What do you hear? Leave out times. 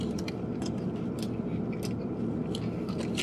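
Two men biting into and chewing burgers.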